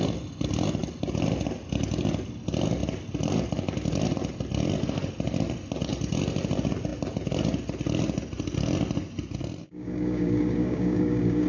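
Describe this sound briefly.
Rally car engine running rough and choppy, with rapid uneven pops and short revs.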